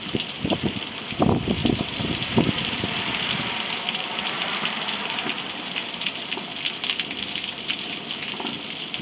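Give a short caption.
Heavy rain pouring down and splashing into standing water on flooded ground, a dense steady hiss. A few dull low thumps stand out at several points.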